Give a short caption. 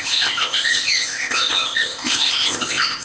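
Caged finches, a male European goldfinch and a canary, calling in quick, high chirps and twitters, irregular and overlapping, with a few light clicks.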